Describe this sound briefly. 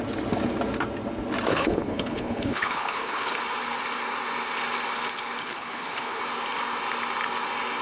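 Plastic housing of a cordless air compressor being handled and fitted back together: irregular clicks, knocks and rattles of hard plastic parts.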